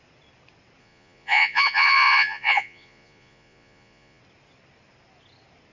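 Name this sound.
rooster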